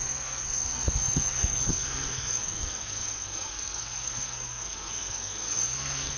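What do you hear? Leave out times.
Small quadcopter's four electric motors and propellers running with a high whine and rushing air, the pitch wavering with the throttle.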